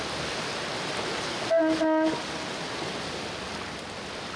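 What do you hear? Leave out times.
Steady rushing noise of a motor boat under way at speed, engine and water together.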